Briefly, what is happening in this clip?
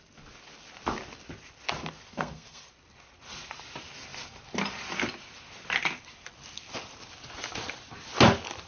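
Rustling and scattered knocks of shopping bags and groceries being handled and set down.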